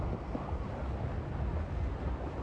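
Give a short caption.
Small sea waves breaking and washing up onto a sandy shore, a steady surf wash, with wind rumbling on the microphone.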